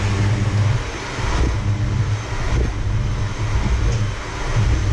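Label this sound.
hand mixer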